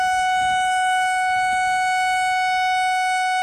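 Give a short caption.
Air horn of a WAG-9 electric freight locomotive sounding one long, loud, steady blast as the train approaches slowly.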